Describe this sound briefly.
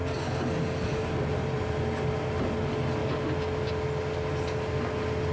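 Volvo EC480D excavator's diesel engine and hydraulics working, with a steady whine held over the engine's running.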